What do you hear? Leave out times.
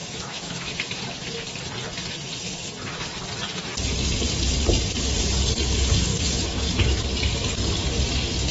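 Kitchen tap running into a sink as tomatoes are rinsed under the stream.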